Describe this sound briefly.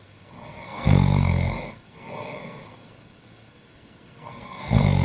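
A person snoring in a steady rhythm.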